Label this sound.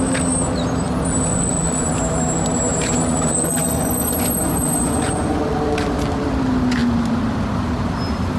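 traffic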